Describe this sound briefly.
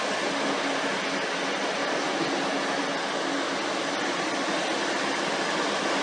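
Shrink-wrapping machine's heat tunnel and conveyor running steadily.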